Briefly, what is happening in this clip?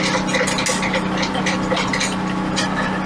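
Cotton swab scrubbing a PS5 circuit board around the HDMI port to clean it, making faint irregular scratchy ticks.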